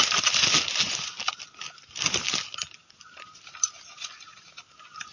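A wrench and hands working among metal engine parts: a burst of scraping and rustling lasting about a second and a half, a shorter one about two seconds in, then a few light metallic clinks.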